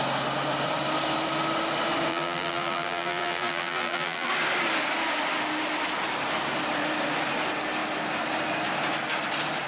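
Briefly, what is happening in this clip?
Kenworth T909 heavy-haulage truck pulling a loaded multi-axle low-loader, its diesel engine and tyres growing louder as it approaches.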